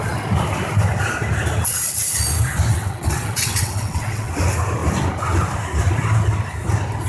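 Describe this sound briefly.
Double-stack intermodal container train passing close: steel wheels on rail rumbling and clattering under the well cars, with a few brief high-pitched bursts.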